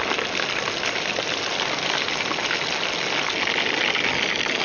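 Chicken drumsticks deep-frying in hot oil over a gas stove: a steady sizzle thick with fine crackling.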